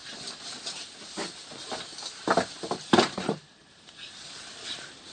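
A fishing seine net being handled and pulled through hands on a floor: steady rustling and scraping with small clicks, and a few louder knocks near the middle.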